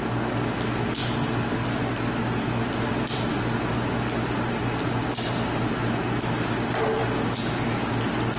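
Sharp, short clicks about every two seconds, with a few fainter ticks between them, over a steady low hum. About seven seconds in there is a duller knock, like a small wooden stool being picked up off a hard floor.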